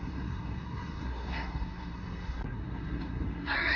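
Steady road and engine noise of a moving car, heard from inside the cabin as a low rumble with hiss. Near the end a woman's voice starts talking.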